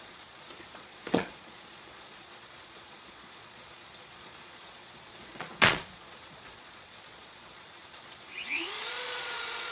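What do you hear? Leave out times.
Two sharp knocks.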